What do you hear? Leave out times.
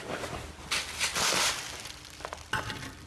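Handling noises as a stainless steel exhaust silencer is slid onto its link pipe and lined up with the rear hanger: irregular rustling with a few sharp metal clicks and knocks.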